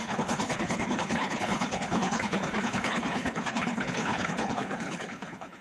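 Steam locomotive working a train, its exhaust beats and rail noise in a quick, even rhythm. It fades in at the start and fades out near the end.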